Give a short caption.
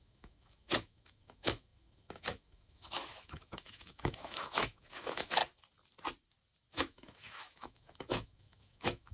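Glossy slime being squished and stretched by hand, giving irregular sticky clicks, pops and crackles.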